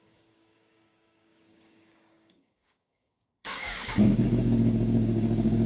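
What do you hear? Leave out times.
After a faint hum.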